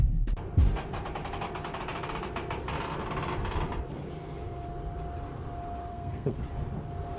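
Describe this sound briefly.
Battery-electric Mean Green stand-on mower being driven across a trailer.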